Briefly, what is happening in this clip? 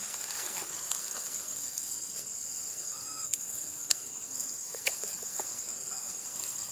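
Steady, high-pitched insect drone, with a few sharp clicks standing out above it.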